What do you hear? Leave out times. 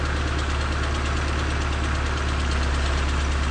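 John Deere 310SE backhoe's four-cylinder diesel engine running steadily while the backhoe arm lifts a cedar log.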